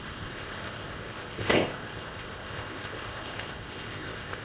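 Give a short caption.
Pansit canton noodles and pork sizzling steadily in a stone-coated pan as the last of the liquid cooks off.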